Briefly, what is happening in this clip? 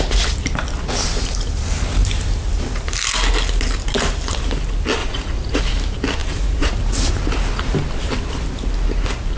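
Close-up biting and chewing of a Taco Bell crunchy taco's hard corn shell: scattered sharp cracks and crunching spells with quieter chewing between. The shell has partly gone soft, keeping its crunch mostly at the front edge.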